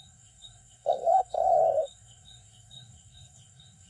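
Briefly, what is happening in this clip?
Spotted dove (tekukur) cooing.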